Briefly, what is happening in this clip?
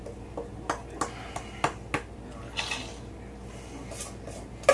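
A utensil scraping and clinking against a stainless steel mixing bowl as thick cornbread batter is scraped out into a cast iron skillet.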